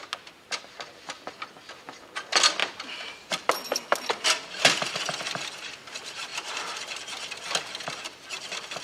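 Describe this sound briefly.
Foosball table in play: rapid clacks and knocks of the ball against the players' figures and the table walls, and rods clattering as they are shot and spun.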